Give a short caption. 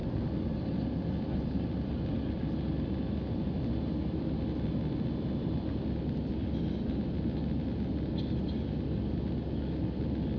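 Airbus A320 cabin noise during the climb after take-off: a steady, loud roar of the jet engines and rushing air, heard from inside the cabin, with a faint steady hum above it.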